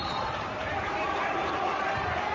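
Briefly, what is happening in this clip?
Basketball being dribbled on a hardwood gym floor during play, under steady chatter from the crowd and bench.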